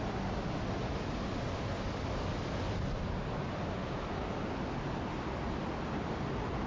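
Steady rushing rumble of wind on the microphone of a camera riding along on a bicycle, with a brief louder gust about three seconds in.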